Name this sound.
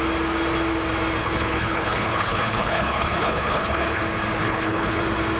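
truck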